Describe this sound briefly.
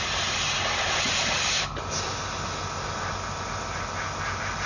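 Airbrush hissing as it sprays black paint for pre-shading on a plastic model. The air stops and restarts several times.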